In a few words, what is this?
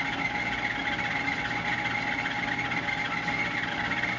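milling machine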